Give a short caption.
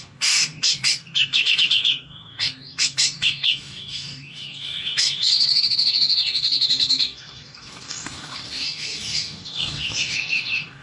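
Grey-cheeked bulbul (cucak jenggot) calling excitedly as it bathes, with rapid harsh chattering notes throughout.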